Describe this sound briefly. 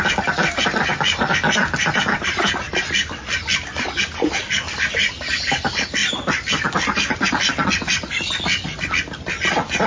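Mallard ducks quacking while they dabble and splash in shallow duckweed-covered water, with a quick, continuous ticking from their bills working the surface.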